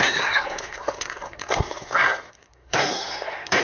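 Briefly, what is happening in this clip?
Rapid strings of pistol shots from a single-stack 1911-style pistol, with steel plate targets ringing as they are hit.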